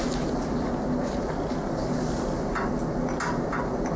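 A small plastic medication vial and nebulizer cup handled in gloved hands: one sharp click right at the start, then a few light plastic clicks and taps about three seconds in as the vial is squeezed into the nebulizer cup.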